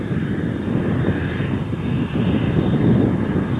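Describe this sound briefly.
F/A-18 Hornet's twin jet engines running at high power on the runway with afterburners lit: a steady rumble with a fainter, wavering higher hiss over it.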